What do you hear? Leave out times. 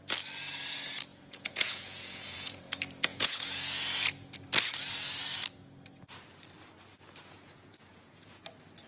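Power tool undoing the sump bolts in a run of short bursts, its motor whirring up and down between pauses, over a steady low hum.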